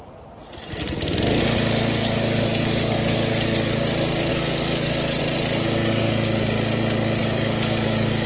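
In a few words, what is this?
lawn mower engine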